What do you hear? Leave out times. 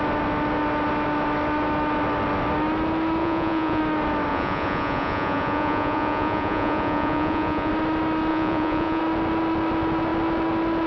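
Electric motor and propeller of an FT Explorer RC plane in flight, heard from its onboard camera: a steady whine over a hiss of wind.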